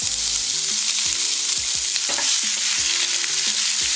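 Chopped onion sizzling steadily in hot oil in a nonstick pan, stirred with a spatula that strokes and scrapes the pan again and again.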